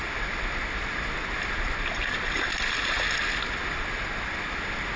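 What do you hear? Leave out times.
Steady faint wash of a flowing river against a rocky bank.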